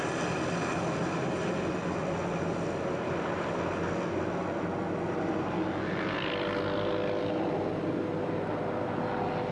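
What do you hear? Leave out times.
Low-flying military helicopters passing overhead: loud, steady rotor and engine noise, with its pitch slowly shifting as they pass.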